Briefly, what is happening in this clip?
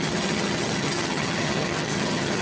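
Loaded coal cars of a long freight train rolling past, a steady rumble and clatter of steel wheels on the rails.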